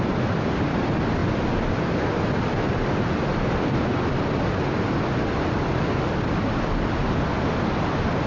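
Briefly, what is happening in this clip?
Rushing water of a stream tumbling down rapids and a small waterfall over granite ledges: a steady, full rush.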